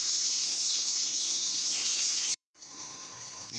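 Food sizzling in hot oil in a steel kadai as pieces are dropped in, a steady loud hiss. It cuts off abruptly about two and a half seconds in and comes back as a quieter hiss.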